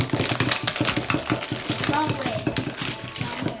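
A utensil stabbed rapidly and repeatedly into Oreo cookies in a cup, making a quick, uneven run of clicks and crunches as the cookies are crushed into crumbs.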